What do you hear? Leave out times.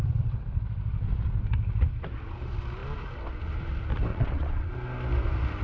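Snowmobile engine running.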